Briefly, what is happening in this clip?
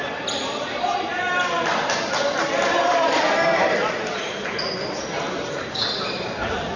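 Voices and chatter in a large gymnasium during a basketball game.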